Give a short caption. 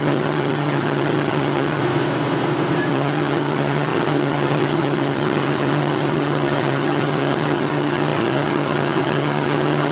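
Metal lathe running steadily under cutting, a drone with a fixed gear hum.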